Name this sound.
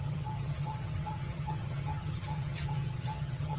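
ambience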